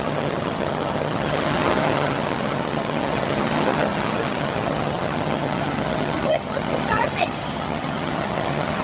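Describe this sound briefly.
Steady ocean surf breaking and washing onto a sandy beach, with wind on the microphone. A few brief louder bumps and short voice sounds stand out above it.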